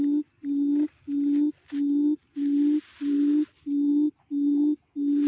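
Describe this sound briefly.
Barred buttonquail calling.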